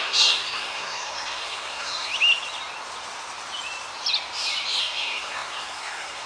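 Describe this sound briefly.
Many small birds chirping and singing over a steady background hiss.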